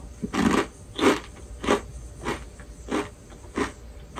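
Crab-flavoured potato chips being bitten and chewed with the mouth close to the microphone: a steady, even crunch about every two-thirds of a second.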